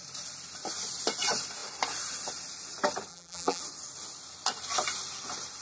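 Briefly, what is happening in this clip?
Chicken feet curry sizzling in a metal pot while a metal spatula stirs it, with repeated scrapes and knocks of the spatula against the pot over a steady hiss.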